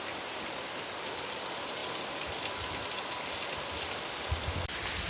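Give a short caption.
Heavy rain pouring down, a dense continuous hiss of water falling on roofs, ground and foliage.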